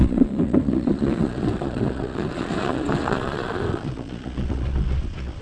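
Wire metal cage rattling and scraping on patio tiles as it is moved, a dense irregular clatter that slowly fades.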